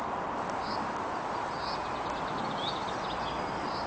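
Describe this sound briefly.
Small birds chirping.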